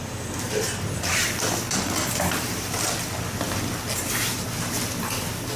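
Soft clicks, taps and rustles from a person signing: hands brushing and tapping together and clothing moving, clustered in the first half, over a low steady room hum.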